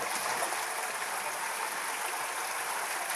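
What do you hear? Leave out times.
Steady rushing background noise, like running water, holding even throughout with no clear single events.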